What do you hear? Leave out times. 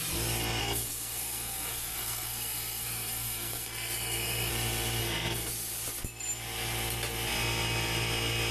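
Handheld plasma cutter cutting steel plate, a steady hiss over the machine's hum, in several stretches.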